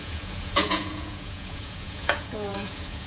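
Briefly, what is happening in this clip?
Sliced ampalaya sizzling in a frying pan as a spatula stirs it.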